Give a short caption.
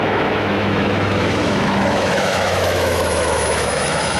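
NH90 helicopter's turbine whining steadily on the ground, a loud rumble under it, while the rotor blades stand still.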